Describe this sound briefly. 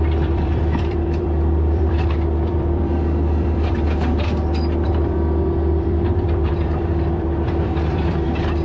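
Rock hammer pounding on hard rock, a steady rattling clatter over an engine running at a constant, steady pitch.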